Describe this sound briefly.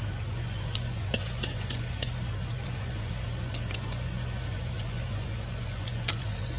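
A steady low machine hum, like a motor running.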